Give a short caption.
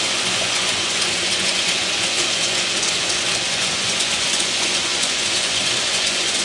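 N gauge model freight train, a Class 66 diesel locomotive hauling a long string of wagons, running along the layout track: a steady rolling hiss with faint rapid clicking from the wheels on the rails.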